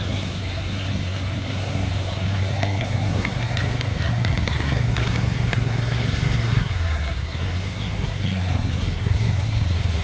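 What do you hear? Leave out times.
Low steady engine hum that swells and eases a few times.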